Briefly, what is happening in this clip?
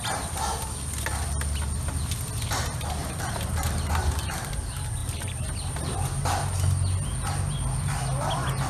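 Ducklings pecking crumbled feed in an aluminium basin: rapid, irregular clicks and taps of their bills on the metal, with short peeps among them.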